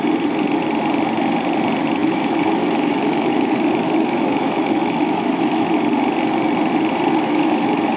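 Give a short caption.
Foundry melting furnace's burner and air blower running with a steady loud rush.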